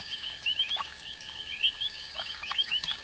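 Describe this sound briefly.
Night chorus of frogs.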